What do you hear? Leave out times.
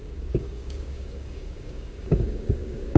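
Sharp knocks in three quick runs of about five each.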